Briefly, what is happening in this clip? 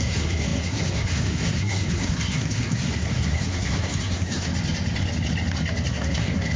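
Engine of a 1970s Ford F-series pickup idling steadily: an even low hum that neither revs nor changes.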